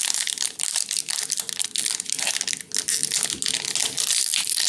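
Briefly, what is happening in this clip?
Foil Magic: The Gathering booster pack wrapper being crinkled and torn open by hand.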